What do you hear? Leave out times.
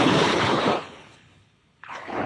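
Small waves washing up on a sandy shoreline.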